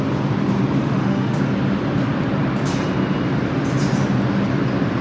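New York City subway train running: a steady rumble with a low electric-motor hum and brief high squeals about three and four seconds in.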